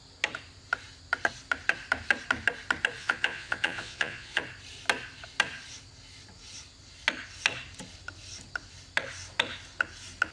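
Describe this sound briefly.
Hand tools working wood, stroke by stroke. First comes a quick run of scraping strokes.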